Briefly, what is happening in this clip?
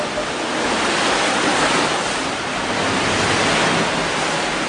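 Sea waves surging and churning inside a sea cave, a steady rushing noise that swells and eases.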